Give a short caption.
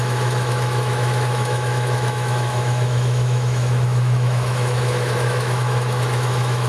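Steady low engine drone from a Stripe Hog water-blasting line-removal truck running in place, with street traffic passing.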